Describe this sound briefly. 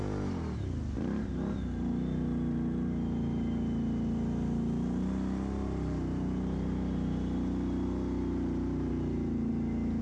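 2017 Can-Am Outlander XMR 1000 ATV's V-twin engine with a Big Gun exhaust, running under steady throttle while riding.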